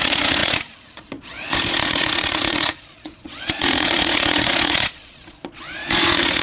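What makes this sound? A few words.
impact wrench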